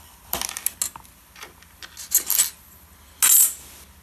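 Hobby knife cutting through a short length of PTFE tube on a particleboard scrap: a sharp click about half a second in, a few small ticks and a brief scrape. Near the end comes the loudest sound, a short metallic clatter as the knife is put down.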